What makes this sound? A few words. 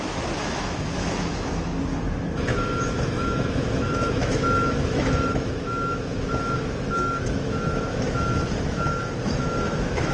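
excavator alarm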